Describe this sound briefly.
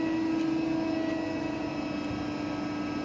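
Daewoo Puma 300 CNC lathe powered up and running, giving a steady machine hum with several constant whining tones.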